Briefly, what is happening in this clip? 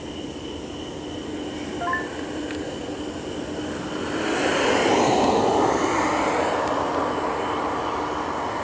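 A vehicle passing on the road.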